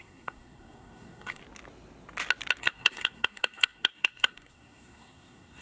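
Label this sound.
knocking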